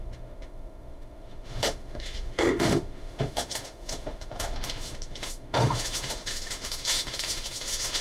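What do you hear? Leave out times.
Cardboard trading card box handled and opened, giving a few sharp knocks and taps.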